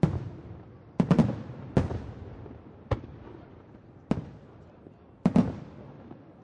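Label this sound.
fireworks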